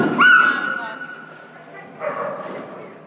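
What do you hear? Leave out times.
A dog barking in high, drawn-out yips.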